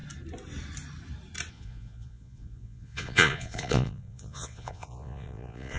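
Small clicks and scrapes of metal tweezers picking hardened glue off a mink false-lash band, with two louder scraping sounds about three and a half seconds in.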